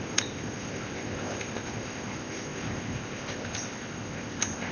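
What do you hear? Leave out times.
A steel spoon clinking against a ceramic bowl of gulab jamun in syrup.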